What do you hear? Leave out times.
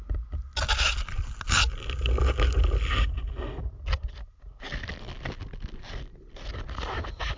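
Scuba diver breathing through a regulator underwater: hissing inhalations alternating with rumbling bursts of exhaled bubbles.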